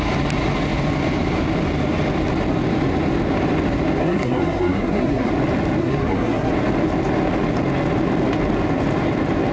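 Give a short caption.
Steady jet-engine rumble and cabin noise inside a Boeing 757-200 taxiing at low power.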